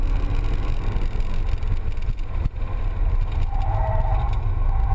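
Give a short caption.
Corvette Z06's 7.0-litre V8 heard from inside the cabin.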